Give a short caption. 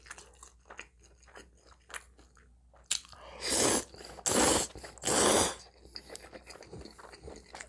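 Close-miked eating: steady chewing of spicy spaghetti with many small wet mouth clicks.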